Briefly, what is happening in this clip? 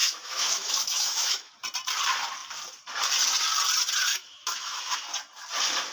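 Steel mason's trowel scraping and spreading wet concrete across a slab top, in repeated strokes with short pauses between them.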